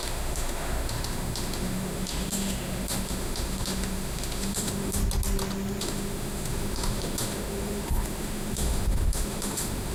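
Typing on a computer keyboard: irregular runs of short, fairly faint keystroke clicks over a low steady hum.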